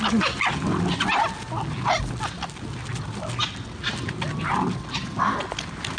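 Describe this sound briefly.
A pack of red foxes squabbling over scattered food, giving many short, harsh calls one after another.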